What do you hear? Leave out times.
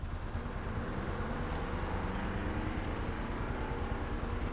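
Vehicle noise from city traffic: a low rumble.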